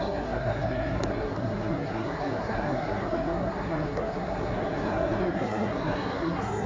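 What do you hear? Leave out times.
Heavy diesel freight locomotive running steadily as it approaches slowly with a train of wagons, a constant low engine hum with a steady higher whine over it.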